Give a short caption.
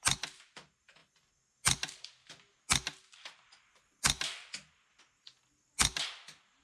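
Suppressed Smith & Wesson M&P15-22 .22 LR rifle with an AAC Prodigy suppressor firing CCI Clean subsonic rounds: six quiet, sharp pops at uneven intervals, with no supersonic crack downrange. Fainter clinks of spent brass casings landing follow the shots.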